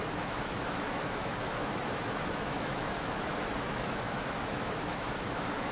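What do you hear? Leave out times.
Steady gentle rain: an even, unbroken hiss with faint scattered drop ticks.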